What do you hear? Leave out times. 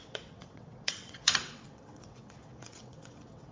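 Paper and adhesive tape being handled while a paper cap is fixed onto a cardboard tube: scattered crinkles, short rips and taps.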